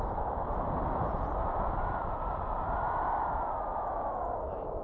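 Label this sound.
wind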